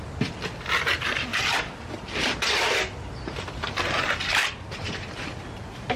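Steel trowel scraping lime-rich sand render: strokes spreading it across the brick wall, then scooping it off the mixing board onto the hand board. A series of separate rough scrapes, the loudest about two and a half seconds in.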